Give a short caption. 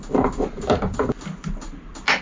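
Brass fuel valve being screwed onto a wooden mounting block with a hand screwdriver: irregular small clicks, scrapes and taps of metal parts on wood.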